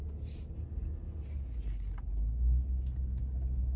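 Parking shuttle bus engine idling close by: a steady, loud low rumble.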